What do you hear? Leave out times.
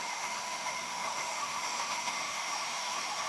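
Large sawmill band saw running steadily, its blade cutting lengthwise through a timber log being fed across the table, a continuous whirring hiss with a steady whine.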